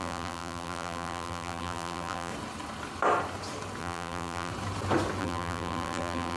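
Fish broth bubbling steadily in an aluminium pot as pieces of jurel are set into it: one sharp knock and splash about halfway, and a softer one about two seconds later.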